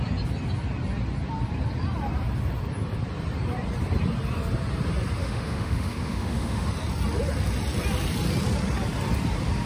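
Steady low rumble of street ambience with people talking in the background.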